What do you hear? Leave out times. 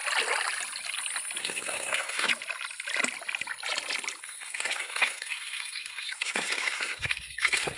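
Water trickling and sloshing, with many small irregular splashes.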